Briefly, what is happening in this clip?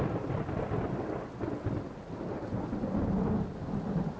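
Heavy rain falling steadily during a thunderstorm, broken by several sudden loud thunderclaps.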